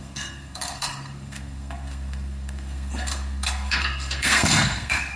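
Scattered light clicks and knocks as the Porsche 996's catalytic converter and its fittings are worked loose by hand, with a louder clunk and clatter about four and a half seconds in, over a steady low hum.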